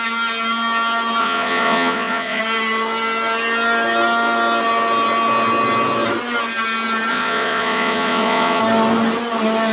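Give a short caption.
Harbor Freight cordless oscillating multi-tool running steadily at speed while its saw blade plunge-cuts through a 2x4; a steady buzzing tone over the rasp of the cut.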